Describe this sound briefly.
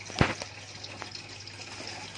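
Plastic DVD cases being handled and sorted out of a cardboard box: scattered small clicks and clacks of the cases knocking together.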